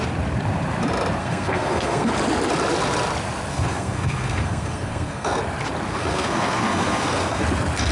Sound of Eigg - The Sound of Eigg: Sailing (Part 2)
Recorded with a stereo pair of DPA 4060s and a Sound Devices MixPre-3
UK, 2 July 2019